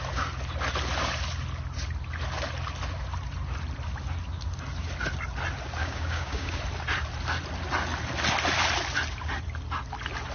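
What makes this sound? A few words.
dog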